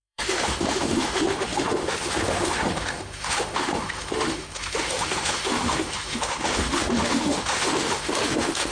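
Bulldog splashing through shallow water in an inflatable paddling pool: a run of irregular small splashes and sloshing that starts suddenly about half a second in.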